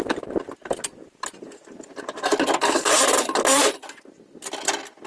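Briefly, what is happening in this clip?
Metal parts scraping and rattling in several short, loud bursts as hands work in the metal wiring compartment at the base of a solar charge controller.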